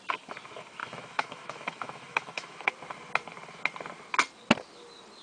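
A rapid, uneven run of sharp clicks or taps, a few a second, ending about four and a half seconds in with two louder ones.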